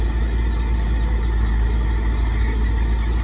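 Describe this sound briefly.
Massey Ferguson 385 tractor's four-cylinder diesel engine running steadily at a distance under load, driving a rotavator through field stubble.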